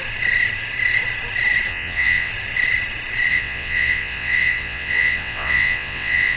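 Crickets chirping steadily, an even pulse of about two chirps a second.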